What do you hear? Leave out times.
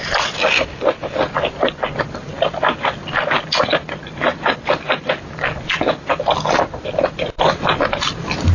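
Close-miked biting and chewing of spicy grilled sweet-potato starch sheets (kao tiao pi) off skewers: a dense, irregular run of short mouth clicks and smacks.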